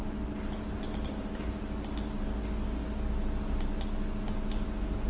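Scattered light clicks of a computer mouse, some in quick runs of two or three, over a steady low hum.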